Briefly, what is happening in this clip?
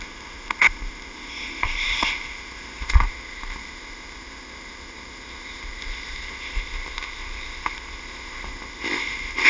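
Helmet-camera sound from riding a 1996 Honda CR250 two-stroke dirt bike: wind buffets the microphone in rough, repeated thumps.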